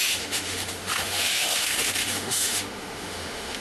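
Trading cards being handled and stood up on a tabletop: a few short rustles and scrapes of card against card and table.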